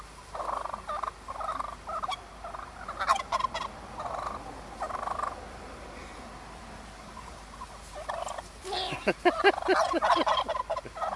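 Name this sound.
turkey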